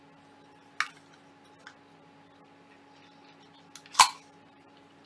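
Sharp plastic clicks from handling a wireless microphone bodypack and its clip: one click about half a second in, a faint tick a second later, and a louder snap near the end, over a faint steady hum.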